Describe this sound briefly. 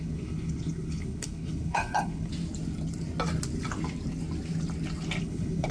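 Wooden spatula stirring and scraping chunks of masala-coated beef in a clay pot.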